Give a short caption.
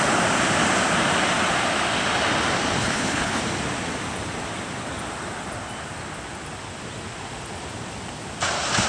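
Ocean surf breaking and washing on a beach, a steady rushing that swells and ebbs.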